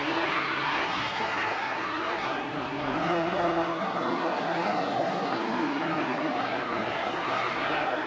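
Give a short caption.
A diesel engine running steadily.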